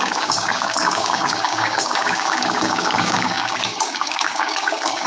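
Chicken curry bubbling in an open clay pot, a steady crackling simmer with a few sharp pops about half a second in and twice more soon after. A wooden spoon stirs through the curry in the second half.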